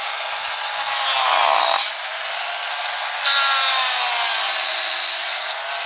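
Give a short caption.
A harsh, continuous buzzing drone whose pitch slowly sags and rises again several times.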